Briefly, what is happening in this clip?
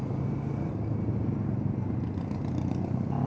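CFMOTO 400NK motorcycle's parallel-twin engine running steadily while cruising slowly in city traffic, with road and wind noise.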